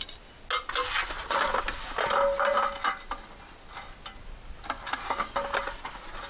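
Aluminum slats and parts of a GSI Outdoors Macro folding camp table clattering and clinking together as the roll-up tabletop is handled and unfolded: a run of irregular light knocks with a few short metallic rings.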